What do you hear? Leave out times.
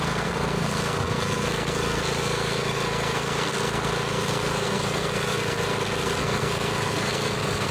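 Briggs & Stratton 344 cc industrial petrol engine of a PANTER FD-344-HG walk-behind high-grass mower, running steadily at working speed while its mulching blade cuts tall grass.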